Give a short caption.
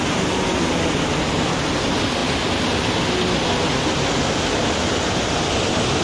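Steady rush of water pouring out of a concrete drainage culvert and splashing into the pool below.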